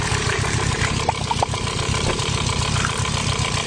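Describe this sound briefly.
A small motor running steadily with a constant hum and whine that does not change.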